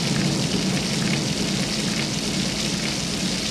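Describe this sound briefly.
Water from a small decorative waterfall pouring and splashing steadily into its rock pool.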